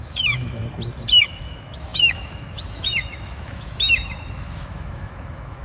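A bird calling five times, about a second apart, each call a high whistled note that falls in pitch.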